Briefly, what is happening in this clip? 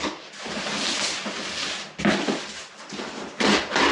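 Packing tape on a cardboard box being cut open with the lip of an airsoft AK magazine: irregular scraping and tearing strokes across the tape, with the box scuffing and knocking on the counter as it is turned.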